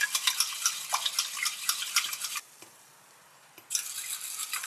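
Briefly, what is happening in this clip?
Kitchen sounds.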